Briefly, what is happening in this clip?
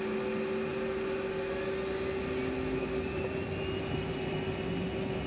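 Bombardier CRJ regional jet's rear-mounted turbofan engines spooling up to takeoff thrust, heard inside the cabin.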